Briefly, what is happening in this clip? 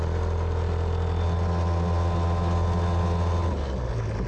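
Small dirt bike's engine running as it is ridden along, a steady low engine note that drops out and picks up again several times.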